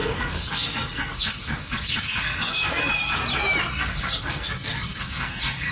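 Birds calling in the open: many short, falling chirps, with one louder, fuller call about two and a half seconds in.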